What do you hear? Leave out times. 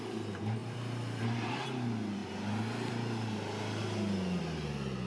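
Toyota Land Cruiser's engine revving hard and repeatedly as the 4x4 works through deep mud.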